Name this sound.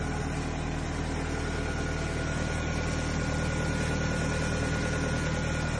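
combine harvester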